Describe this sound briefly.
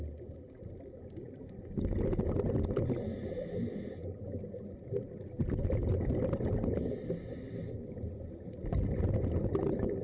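Scuba breathing heard underwater through a regulator: a hissing inhale.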